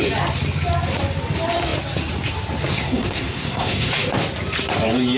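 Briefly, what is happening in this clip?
Indistinct voices talking in the background, with footsteps and short clicks on hard ground.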